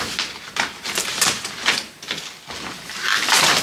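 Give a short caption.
Packaging rustling and crinkling as shopping items are handled, in a string of short bursts.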